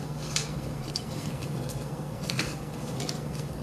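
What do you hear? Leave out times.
A few faint, scattered clicks of a fork and fingers on dinner plates during a meal, over a steady low hum of room tone.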